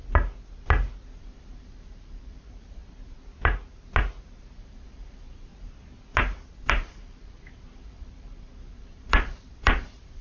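Tok sen wooden mallet striking a wooden peg pressed against the shoulder: crisp wooden knocks in pairs, two hits about half a second apart, four pairs about three seconds apart.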